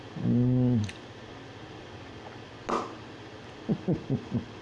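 A man hums an appreciative 'mmm' while tasting a sweet spread, about half a second long. A single sharp click follows about three seconds in, then a short chuckle near the end.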